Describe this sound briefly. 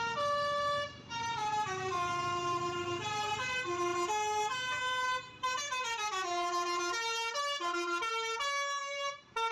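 Tour-bus telolet horn, a multi-tone air horn, playing a tune of stepped notes with quick falling runs, growing louder as the bus comes near.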